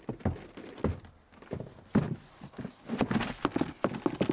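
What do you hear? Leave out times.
Yellow seat of a Sea-Doo jet ski being pulled off and set down.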